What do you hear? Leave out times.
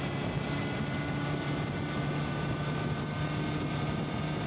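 Motorcycle engine running under way, heard from on the bike with wind rushing over the microphone.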